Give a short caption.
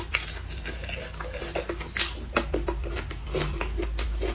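Close-miked chewing and biting of braised pork trotter and leafy greens: many short, wet clicks and crunches.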